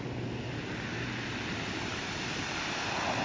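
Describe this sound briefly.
Sea waves breaking and washing up a pebble beach.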